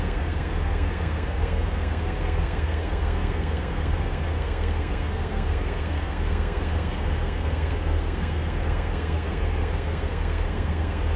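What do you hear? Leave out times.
Freight train of box wagons running along the tracks: a steady low rumble.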